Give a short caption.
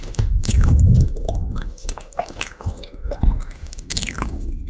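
ASMR mouth sounds made right at the microphone: a dense, irregular run of wet lip and tongue clicks and smacks.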